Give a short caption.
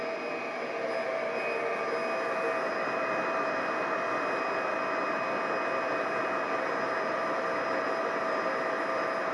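Kirby vacuum cleaner in blow mode, pushing air through its hose into a paper vacuum bag.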